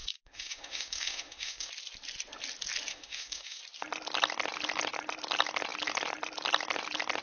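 Dense crackling and clicking foley for a clay eel crawling over mud. A faint steady hum joins about four seconds in, and the sound cuts off suddenly near the end.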